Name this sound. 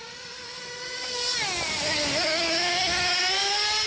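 RC nitro engine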